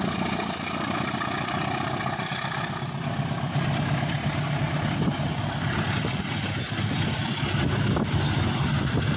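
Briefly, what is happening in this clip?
A KAI CC203 diesel-electric locomotive hauling a passenger train passes at speed.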